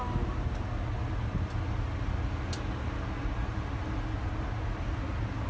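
Steady low rumble inside a moving cable car cabin, with a single faint click about two and a half seconds in.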